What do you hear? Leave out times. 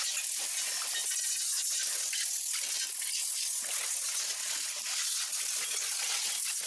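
High-pressure water jet spraying steadily against a scooter's plastic body panels, floorboard and exposed frame.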